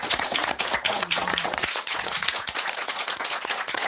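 A small studio audience applauding, a dense patter of hand claps that keeps up at a steady level.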